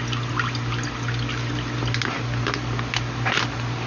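Meat juices pouring and dripping from a plastic vacuum-sealer bag into a glass saucepan, with several short sharp clicks in the second half, over a steady low hum.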